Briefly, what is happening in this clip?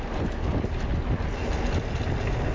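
Mountain bike rattling and jolting over a rough, bumpy dirt road: the tyres roll on the dirt, with many small knocks and clatters from the bike, under heavy wind rumble on the microphone.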